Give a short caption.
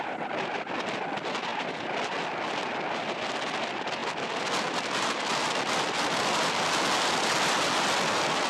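Loud, steady rush of wind buffeting the microphone while moving fast downhill, mixed with rolling road noise.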